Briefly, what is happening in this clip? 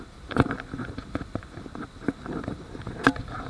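Handling noise close to the microphone: irregular taps, rubbing and clicks.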